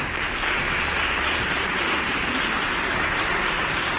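An audience applauding: dense, steady clapping.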